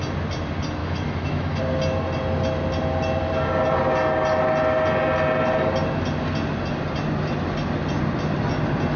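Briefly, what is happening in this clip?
Passenger coaches roll past with a steady low rumble while the SD40-3 diesel locomotive at the head of the train sounds its multi-tone horn: long, long, short, long. This is the standard signal for a grade crossing.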